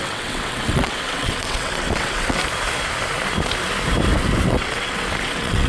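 Wind buffeting the microphone in irregular low gusts, over a steady low rumble of city traffic.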